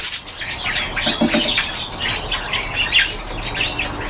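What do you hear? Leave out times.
Caged finches, among them a European goldfinch, singing: a dense, unbroken run of rapid high twittering chirps and trills.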